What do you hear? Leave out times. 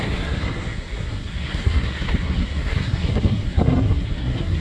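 Wind rushing over the camera microphone at speed on a mountain-bike descent, with a heavy low rumble and scattered knocks and rattles throughout.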